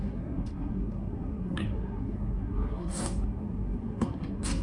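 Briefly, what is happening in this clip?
Close-miked chewing and biting of braised pork ribs eaten by hand.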